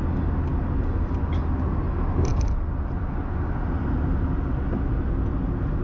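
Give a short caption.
A car driving along a city road, heard from inside its cabin: a steady low drone of engine and tyre noise.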